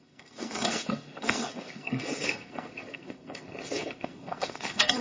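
Spicy cold noodles (bibim-guksu) being slurped and chewed, a run of short irregular sucking noises.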